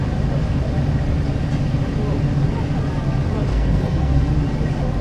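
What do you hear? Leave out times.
Indistinct background voices over a steady low hum.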